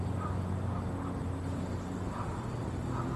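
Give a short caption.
Road traffic.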